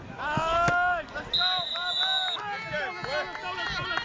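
Football players and sideline voices shouting and cheering as a pass is completed for a touchdown, with one long held shout about half a second in. A steady high whistle sounds for about a second in the middle.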